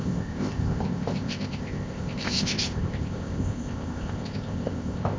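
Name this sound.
bird wings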